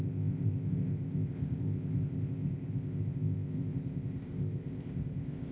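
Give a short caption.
Steady drone of a turboprop airliner's engine and propeller heard inside the passenger cabin on final approach to landing: a loud low hum with several fixed tones that does not change.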